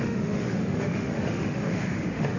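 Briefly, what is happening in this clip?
Passenger train passing close over a railway bridge.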